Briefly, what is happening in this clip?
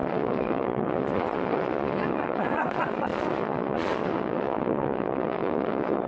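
Many fireworks and firecrackers going off at once across a whole city: a dense, unbroken crackle of bangs, none standing out much over the rest.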